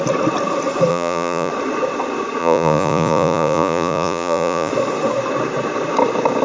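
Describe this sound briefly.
Underwater sound heard through a camera housing: a scuba diver's regulator breathing.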